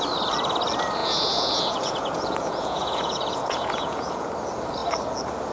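Small birds chirping and trilling over a steady outdoor background, with a few sharp clicks in the second half.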